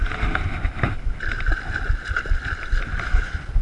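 A hooked fish splashing at the surface beside a small boat, with wind rumble and knocks on the camera microphone. A steady high whirr sounds for about two seconds in the middle.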